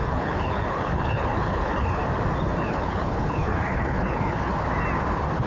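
Scattered short bird calls, many brief chirps, over a steady low outdoor rumble.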